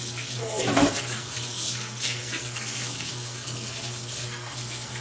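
Water running from a kitchen faucet with a splashy patter as hands are rinsed under it, over a steady low hum. A brief voice sound comes about a second in.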